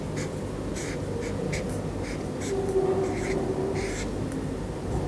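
Felt-tip marker writing on paper: a string of short, faint scratching strokes as the tip moves across the sheet.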